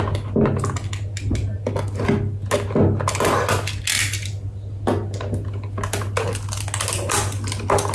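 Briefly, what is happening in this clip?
Hands opening a small cardboard product box: packaging crinkling and tearing, with clicks and taps of the box and a box cutter handled on a table.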